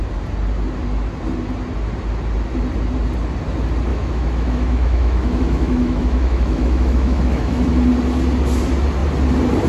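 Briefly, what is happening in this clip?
Network Rail railhead treatment train, diesel-hauled with a rake of tank wagons, passing through an underground station. A steady engine note sits over loud wheel and wagon rumble, echoing in the station.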